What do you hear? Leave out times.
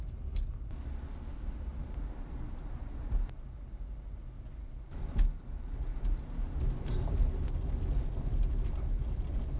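Car driving, a steady low road-and-engine rumble heard from inside the cabin, with a few light knocks.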